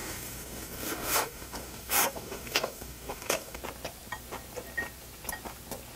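Close-miked chewing of a mouthful of rice topped with an oyster: soft, irregular wet smacks and clicks of lips and mouth, with a couple of louder ones in the first few seconds.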